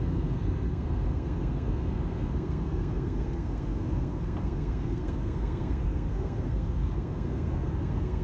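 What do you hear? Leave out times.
Steady low rumble inside the cabin of an Airbus A320 in flight: engine and airflow noise, even throughout.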